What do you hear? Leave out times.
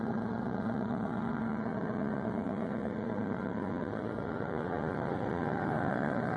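1990 Ford F-150's 4.9-litre (300 cubic inch) straight-six engine idling steadily in freezing weather shortly after a cold start, heard close to the exhaust pipe under the truck.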